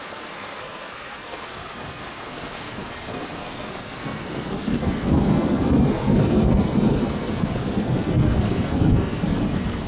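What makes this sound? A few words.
thunderstorm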